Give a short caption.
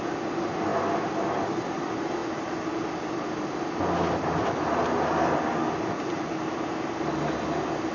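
Cabin noise of a Boeing 747-400 taxiing with its GE engines at low thrust: a steady hum with a constant tone and cabin air rush, swelling louder a few times.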